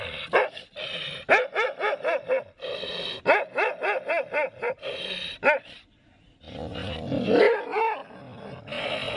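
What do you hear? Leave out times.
Two dogs barking and growling at their own reflection in a mirror.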